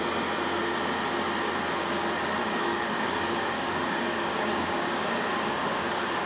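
A fan running steadily with an even whir and a faint constant hum.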